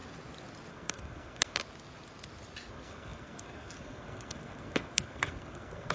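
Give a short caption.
Wood fire crackling, with sharp pops coming at irregular moments over a faint steady background.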